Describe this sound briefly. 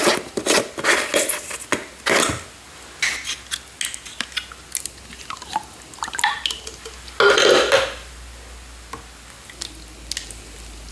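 Slime squeezed and stretched by hand in a plastic basin: irregular sticky, squishy crackles and pops.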